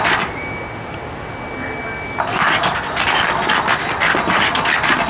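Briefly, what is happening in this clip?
Cat's Meow battery-powered cat toy running: its wand sweeps around under the nylon cover with a continuous scratchy rustle full of quick clicks.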